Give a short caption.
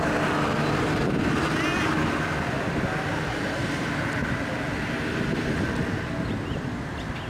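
Radio-controlled model airplane's motor buzzing as it flies around overhead, its pitch shifting up and down as it passes.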